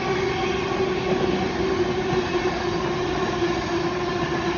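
An electric InterCity 225 express of Mark 4 coaches, hauled by a Class 91 locomotive, running through a station at speed without stopping: a steady rushing rumble of the coaches going by, with a steady hum underneath.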